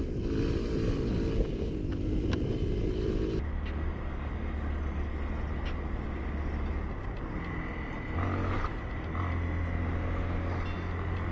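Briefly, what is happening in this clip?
Small four-stroke single-cylinder Honda dirt bike engines running while being ridden on a gravel trail. First an off-road XR200R, its engine pitch rising and falling with the throttle.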